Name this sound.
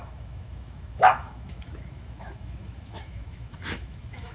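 dog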